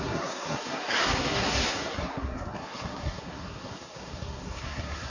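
Wind noise on the microphone, with the faint, slightly wavering whine of a small FPV drone's motors in the distance.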